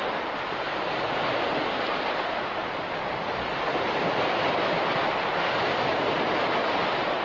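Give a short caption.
Small waves washing onto a shore.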